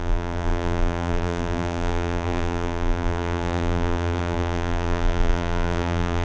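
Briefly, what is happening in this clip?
Semi-truck diesel engine running, heard from inside the cab as the tractor-trailer moves slowly.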